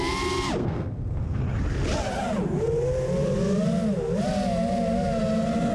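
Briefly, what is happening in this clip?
Racing quadcopter's electric motors and propellers whining.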